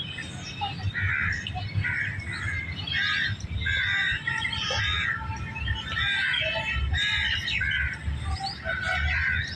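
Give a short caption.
Many birds chirping and calling without a break, several voices overlapping, with a low uneven rumble underneath.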